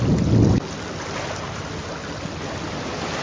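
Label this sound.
wind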